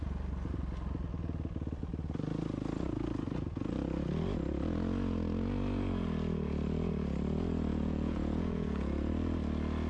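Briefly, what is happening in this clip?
Yamaha dirt bike engine running under way, heard from the rider's helmet, its pitch rising and falling over and over with the throttle on rough single track.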